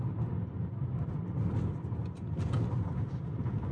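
Steady road and tyre rumble inside the cabin of a Tesla electric car cruising at about 40 mph.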